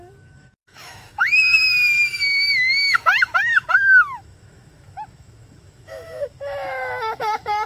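A young girl crying in distress: a long, shrill scream about one and a half seconds in that breaks into short sobbing cries, then a wavering, sobbing wail near the end.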